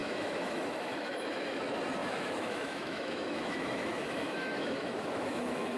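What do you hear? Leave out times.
Intermodal freight train cars rolling past close by: a steady rumble of steel wheels on rail.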